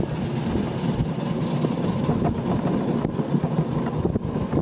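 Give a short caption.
7¼-inch gauge miniature steam train running along its track, heard from a car behind the locomotive: a steady low rumble of wheels on rail with scattered short clicks.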